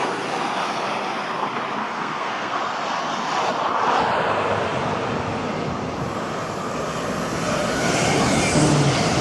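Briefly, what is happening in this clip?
NS Sprinter Lighttrain (SLT) four-car electric multiple unit passing: a continuous rolling and running noise that swells and fades in waves.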